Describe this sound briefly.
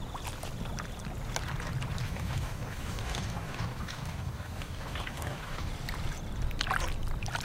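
Wind rumbling on the microphone.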